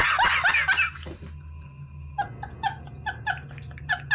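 A man laughing hard: loud, rapid "ha-ha-ha" laughter that trails off about a second in, then, after a short pause, a quieter run of short high-pitched laughs, three or four a second.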